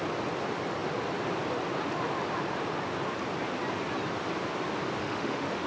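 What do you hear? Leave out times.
Ocean surf washing onto a beach: a steady, even rush of noise with no single loud crash standing out.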